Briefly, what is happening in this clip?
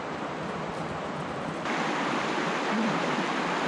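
Rushing water of a river running over rocks, a steady dense wash of noise.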